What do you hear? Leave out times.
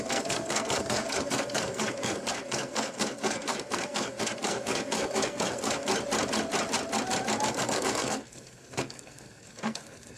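Brother NV2600 computerized embroidery machine stitching at speed, with a fast, even needle rhythm.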